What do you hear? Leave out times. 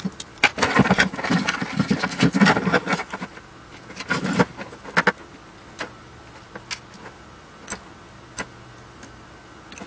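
Hands handling a wiring loom and small metal parts of a dismantled avionics box on a wooden bench: rustling, scraping and light metallic clinks.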